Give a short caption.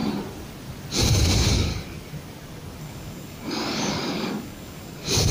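A sleeping person's slow, heavy breathing.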